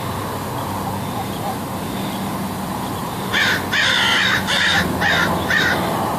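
An animal calling five times in quick succession, with short rough calls starting about three seconds in.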